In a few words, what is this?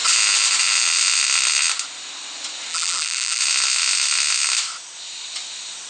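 welder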